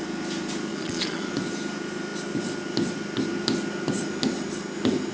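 Pen writing on the glass screen of an interactive display: short ticks and taps as letters are stroked out, more frequent in the second half, over a steady low hum.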